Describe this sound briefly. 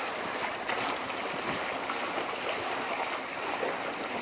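Water rushing and splashing steadily along the hull of a small sailing yacht under way.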